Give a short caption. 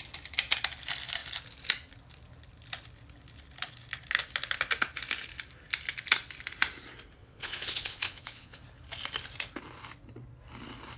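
Raw celery stalks bitten and crunched close to the microphone.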